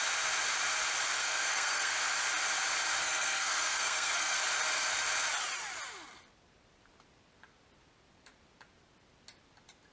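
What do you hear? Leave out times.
Cordless drill boring a small hole through a wooden dowel.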